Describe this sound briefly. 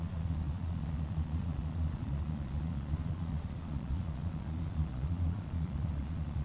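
A waterfall: a steady rush of falling water.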